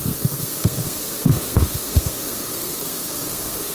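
Irregular, muffled low thumps from hands working a laptop keyboard, picked up through the surface by a handheld microphone that has been set down, over a faint hum. About six knocks come in the first half, then it goes quiet.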